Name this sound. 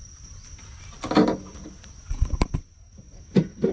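insect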